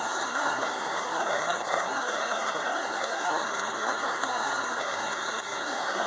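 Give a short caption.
Sikorsky S-92 helicopter running on the helideck with its rotors turning: a steady turbine whine and rotor noise.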